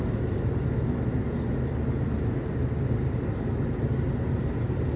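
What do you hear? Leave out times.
Diesel engine of a Mercedes-Benz O500U city bus running steadily, heard from inside the bus.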